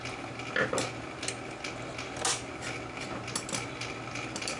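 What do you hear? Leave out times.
Small metallic clicks and taps as parts of a Sony TC-200 reel-to-reel tape transport are handled and refitted by hand.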